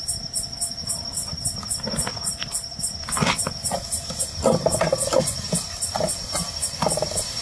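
Crickets chirping in a steady pulse, about five chirps a second, over a thin, steady high tone. From about three and a half seconds in, a metal spoon scrapes and taps in a metal frying pan as herbs are stirred, loudest around the fifth second.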